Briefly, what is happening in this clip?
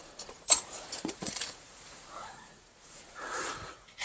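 Rubbish being rummaged through by gloved hands in a dumpster.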